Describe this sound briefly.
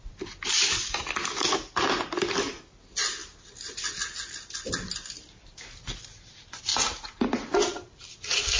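Small plastic containers being handled and glitter and sequins shaken out over slime: scattered clicks and rattles.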